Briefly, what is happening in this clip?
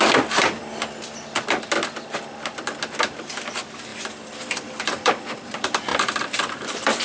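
Plastic cooling fan and shroud assembly knocking and scraping as it is worked down into place by hand, with irregular sharp clicks and clacks, a few of them loud.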